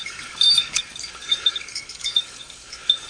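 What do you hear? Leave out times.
A hunting dog's bell jingling on and off at an uneven pace as the dog works through the scrub, tracking the unseen dog's movement.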